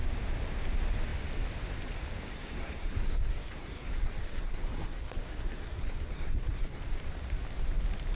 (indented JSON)
{
  "title": "Ave, Linden, Randburg, South Africa - Highveld Thunderstorm",
  "date": "2020-04-14 16:36:00",
  "description": "Garden at home. EM172 capsules on small polycarbonate disc with wind protection to a SD702 recorder. Mounted on a tripod about 1200mm above ground level.",
  "latitude": "-26.14",
  "longitude": "28.00",
  "altitude": "1624",
  "timezone": "Africa/Johannesburg"
}